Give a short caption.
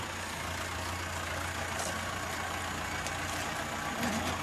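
Diesel engine of a red front-loader farm tractor running at idle, a steady low drone that swells and eases a little as the tractor moves off, with a few light knocks.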